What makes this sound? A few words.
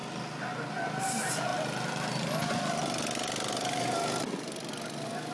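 go-kart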